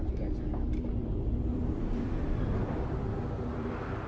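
Indistinct voices over a low, steady rumble, with a few faint clicks in the first second.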